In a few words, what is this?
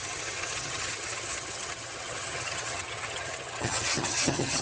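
frying pan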